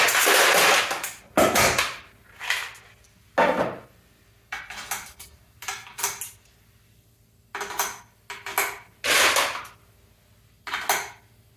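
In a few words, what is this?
cartridges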